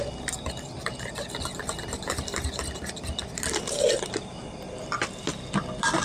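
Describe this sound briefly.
Scattered light clicks, knocks and clatter of a plate, chopsticks and a metal cup being gathered up and put away, over faint steady chirping of crickets.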